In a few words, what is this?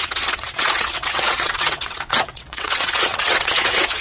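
plastic packaging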